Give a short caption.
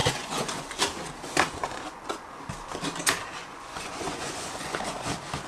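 Cardboard graphics-card box being handled and opened by hand: scattered scrapes, taps and rubbing of cardboard.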